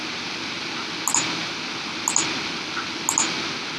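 Three faint computer mouse clicks about a second apart, each a quick double tick, over near-silent room tone.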